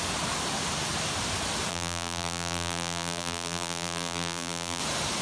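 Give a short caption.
Tortum Waterfall's water pouring down a high rock face close by: a steady, even rush of falling water and spray.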